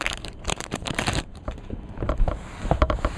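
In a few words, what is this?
card pack wrapper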